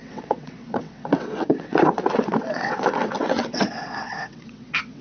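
Trading cards being handled and moved: a few light taps, then scraping and rustling of cards and card stock for a couple of seconds.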